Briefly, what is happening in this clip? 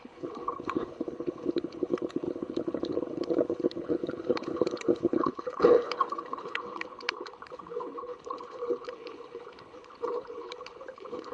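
Muffled underwater water noise heard through an action camera's waterproof housing.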